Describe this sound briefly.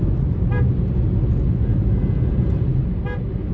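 Steady engine and road rumble inside a moving car's cabin.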